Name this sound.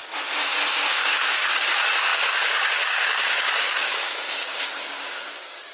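train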